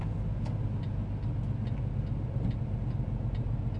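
Steady low engine and road drone inside a semi-truck's cab at highway speed, with a light, regular ticking about two times a second.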